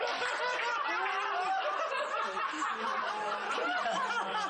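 A group of people laughing together in a TV studio, many voices overlapping in continuous laughter.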